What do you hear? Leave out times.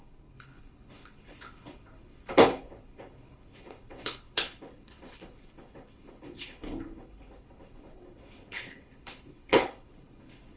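A few sharp knocks as eggs are cracked on a red plastic mixing bowl.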